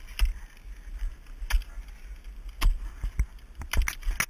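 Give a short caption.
Ice axe picks striking and biting into thin ice as the climber swings the tools: about nine sharp, irregular strikes.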